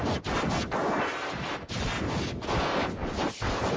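Extremely loud, heavily distorted and clipped audio from an effects-edited clip: a dense, harsh wall of noise broken by a few brief dips.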